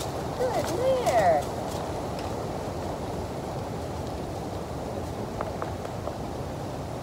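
A distant raised woman's voice calls briefly about half a second in, over a quiet steady outdoor background, with a few faint hoof knocks from a horse walking away.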